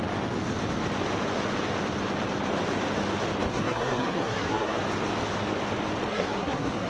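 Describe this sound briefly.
Motorcycle riding at speed, with heavy wind noise buffeting the on-bike microphone over the engine running underneath.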